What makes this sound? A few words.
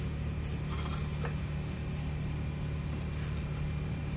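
metal fittings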